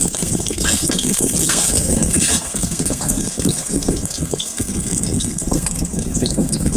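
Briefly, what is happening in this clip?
Kai jeow omelet frying in plenty of hot oil in a wok, sizzling and crackling.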